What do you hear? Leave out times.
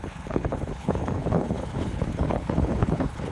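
Wind buffeting the microphone as it is carried along a road on a moving vehicle, in irregular gusts.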